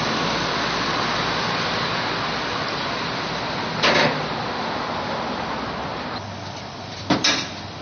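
Vehicle running, a steady wash of engine and road noise that slowly fades, with a short knock about three and a half seconds in. Near the end come two sharp clicks close together, a vehicle door latch opening.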